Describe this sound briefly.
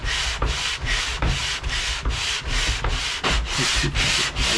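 Aluminium cylinder head of a Nissan SR20DET being slid face-down back and forth on 120-grit sandpaper laid on glass and wetted with ATF.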